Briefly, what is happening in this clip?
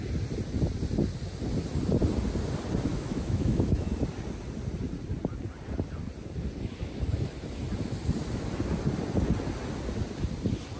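Wind buffeting the microphone in uneven gusts, over the hiss of ocean surf breaking and washing up the beach, swelling and easing with each wave.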